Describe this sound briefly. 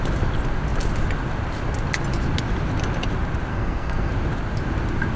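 Water poured from a plastic bottle into a stainless steel sierra cup, over a steady low rumble.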